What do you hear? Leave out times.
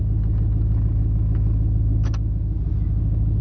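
1991 Chevrolet Silverado's 5.7-litre V8 idling steadily, heard from inside the cab as a low even hum.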